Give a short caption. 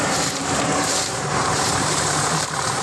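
Tractor engine running steadily under load while its rear-mounted mulcher chops and shreds dry sugarcane trash, a dense crunching rattle over the engine note.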